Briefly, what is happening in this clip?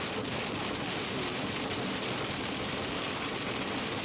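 Torrential rain beating on a moving car's roof and windshield, a loud steady hiss heard from inside the car.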